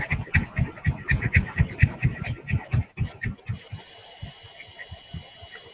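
Fingertips tapping rapidly on the bone beside the eyes, about five light taps a second, fading out about three and a half seconds in.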